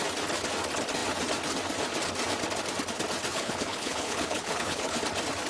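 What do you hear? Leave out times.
Washing machine running itself to destruction: rapid, continuous hammering and rattling over the motor's running sound, the machine shaking violently.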